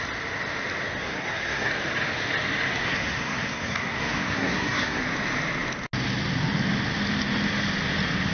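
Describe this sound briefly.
Steady outdoor street noise, mostly passing road traffic, mixed with the hiss of pork skewers grilling over charcoal.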